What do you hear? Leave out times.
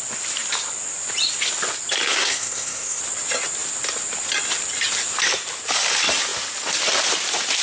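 Steady high-pitched insect drone. Over it come several bursts of rustling and scraping as an egrek, a harvesting sickle on a long pole, is worked through oil palm fronds to cut a fruit bunch.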